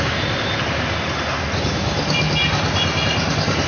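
Road traffic: a steady low rumble of vehicle engines running, with a faint high tone briefly about two seconds in.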